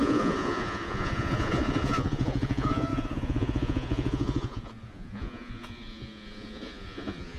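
Kawasaki 250 KX dirt bike engine running as the bike slows down, then dropping to a quieter idle about four and a half seconds in as it comes to a stop.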